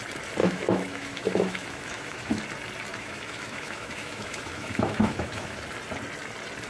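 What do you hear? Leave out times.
Tinned mackerel in a tomato, onion and pepper sauce sizzling and bubbling in a skillet on the stove, a steady hiss.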